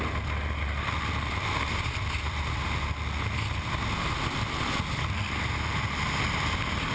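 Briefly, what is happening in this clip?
Light aircraft engine and wind rushing past an open jump door, loud and steady.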